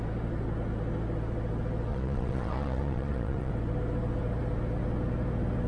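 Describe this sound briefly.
A car driving, heard from inside the cabin.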